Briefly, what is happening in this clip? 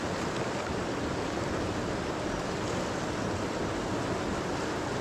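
River water rushing, a steady even noise with no break.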